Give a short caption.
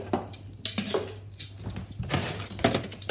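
Irregular clattering and clinking of a metal reacher-grabber's arms against plastic toy wheelie bins and a plastic tub, with sharp knocks as the bins are set down on a tile floor. Bouts of rustling come from paper and plastic scraps being tipped out.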